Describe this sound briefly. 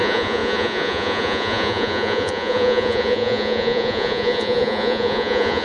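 A ferry's engines and on-board machinery running steadily, a constant drone with a steady hum, heard from on board as the ship moves along the berth.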